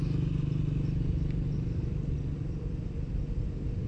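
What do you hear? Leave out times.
Wind buffeting a bicycle-mounted action camera's microphone, with road rumble from riding on asphalt.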